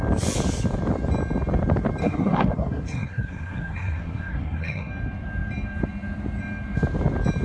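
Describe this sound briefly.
A freight train led by a CN/GTW diesel locomotive passing through a grade crossing.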